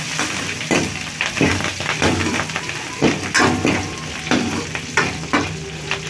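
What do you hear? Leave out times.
Tempering of shallots, garlic, green chillies, curry leaves and mustard seeds sizzling in hot oil in a steel kadai while a steel ladle scrapes and clinks against the pan.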